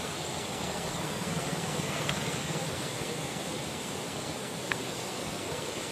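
Steady rushing of turbulent floodwater in a swollen river, an even, unbroken wash of noise, with one faint click about four and a half seconds in.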